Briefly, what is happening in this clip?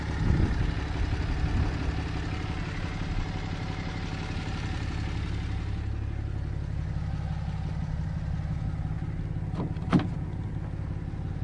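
Pickup truck engine idling steadily.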